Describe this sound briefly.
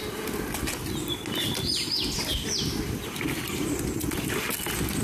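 Outdoor ambience.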